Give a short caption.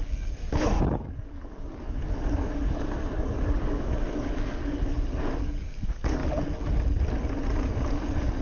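Mountain bike riding down a rough, rocky dirt trail, picked up by a rider-mounted camera: a steady noisy rush of tyre and trail rattle with a constant hum that drops out briefly several times.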